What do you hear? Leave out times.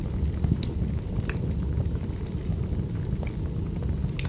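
Wood fire burning in a fireplace: a steady low rumble of flames with scattered sharp crackles and pops.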